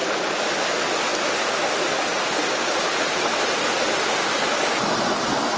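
Small mountain-stream waterfall pouring over granite rocks into a pool: a steady, even rush of falling water.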